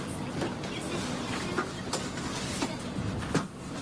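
Steady outdoor background rumble with several scattered light clicks and knocks, one sharper knock near the end.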